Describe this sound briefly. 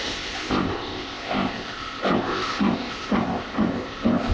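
Steam tank locomotive pulling away.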